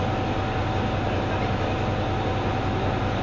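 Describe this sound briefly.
Mizushima Rinkai Railway MRT300 diesel railcar's engine running at a steady, unchanging pitch, a low hum with a clear mid-pitched tone over it.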